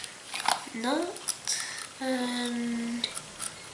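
A person's wordless vocal sounds: a short rising 'ooh' about a second in, then a held hum that falls slightly for about a second. Light clicks of small metal parts being handled come near the start.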